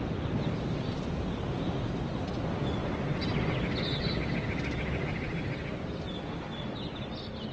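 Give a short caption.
Birdsong ambience: scattered bird chirps over a steady background hiss.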